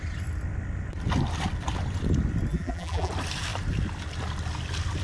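A hooked flounder splashing at the surface of shallow water as it is reeled in, in irregular splashes over a couple of seconds in the middle. Wind rumbles on the microphone throughout.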